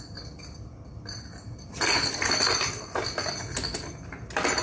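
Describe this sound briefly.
Small plastic balls rolling and clattering around the track of a round cardboard-scratcher ball-track cat toy as a kitten bats at them. The sound comes in about six bursts with quieter gaps between.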